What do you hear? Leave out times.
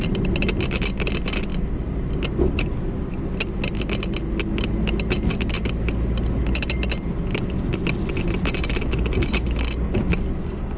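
Inside a moving car: steady engine and tyre noise on the road, with frequent light rattles and clicks.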